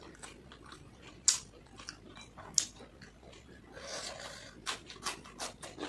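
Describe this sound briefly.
Close-up chewing of a mouthful of fried rice and chicken curry eaten by hand: soft wet chewing with many short, sharp clicks.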